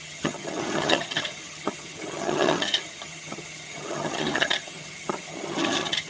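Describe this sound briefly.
Irregular clicks, knocks and short scraping rasps as a sewer inspection camera and its push cable are pulled back through a kitchen drain line, over a steady hiss and faint hum.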